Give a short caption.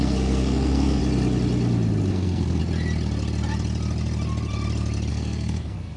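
Engine of a 1954 M43 military ambulance, a Dodge flathead inline-six, running as the truck pulls away.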